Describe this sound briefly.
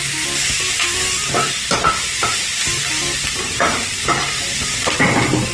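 A slotted spatula scrapes and knocks in a nonstick kadai while onion, garlic and green capsicum fry in hot oil over high flame. Quick knocks come first.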